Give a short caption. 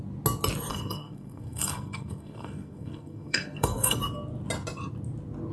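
Eating at a table: a spoon and fork clink and scrape on a plate in scattered, irregular clicks, mixed with chewing and the crunch of a fried spring roll. A steady low hum runs underneath.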